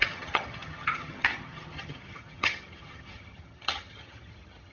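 Brown paper wrapping crinkling as a small package is pulled open by hand: about seven sharp, irregular crackles.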